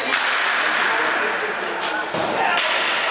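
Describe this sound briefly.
Ball hockey in play: sticks cracking against the ball and against each other.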